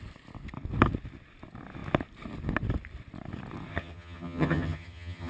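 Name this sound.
kayak paddling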